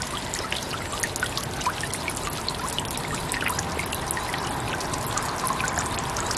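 Steady trickle of water into a fish pond, with many light drips and plinks scattered through it.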